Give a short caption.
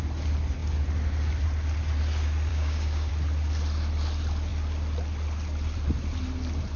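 Steady low drone of a passenger motor ship's engine heard from on board.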